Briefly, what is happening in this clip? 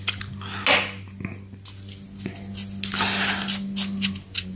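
Cardboard flashlight boxes being handled and stood up on a stone countertop.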